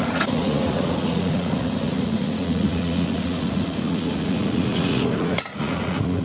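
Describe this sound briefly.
Stick arc welding on a steel box section, the arc crackling and sizzling steadily.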